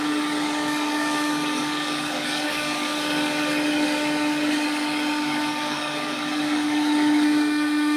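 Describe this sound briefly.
Multi-head CNC router's spindle motors whining steadily at high speed while the bits cut grooves into a wooden door panel, with the noise of the cut.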